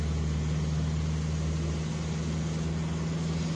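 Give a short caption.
Van's RV light aircraft's piston engine and propeller droning steadily in flight, heard loud from inside the cockpit.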